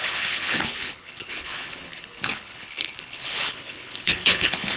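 A few scattered soft knocks and scuffs, the sharpest a little over four seconds in, from a Cane Corso nosing and pawing a worn leather football on a concrete path.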